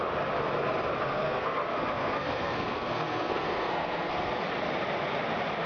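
O-gauge model train running, heard close up from a camera car riding on the track: a steady rolling rattle of metal wheels on three-rail track with the electric motor's hum, even throughout.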